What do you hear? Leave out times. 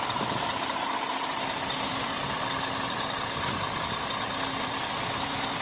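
Scania R490 tractor unit's straight-six diesel idling steadily.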